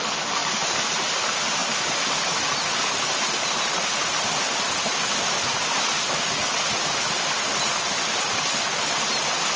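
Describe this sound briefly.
Steady rushing of a small forest stream.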